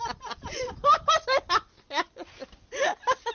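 People laughing helplessly in rapid, short, breathless bursts of giggles and snickers.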